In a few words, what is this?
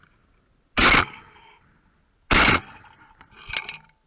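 shotgun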